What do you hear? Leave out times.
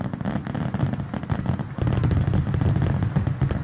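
Aerial firework shells bursting in rapid succession.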